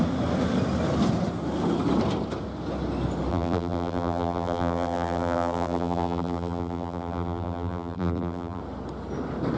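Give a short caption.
Diesel engine of a heavily loaded FAW JH6 tractor-trailer pulling slowly up a bend under a cast-iron load.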